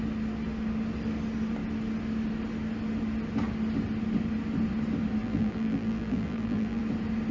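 A steady low hum over a faint hiss, with one soft click about three seconds in.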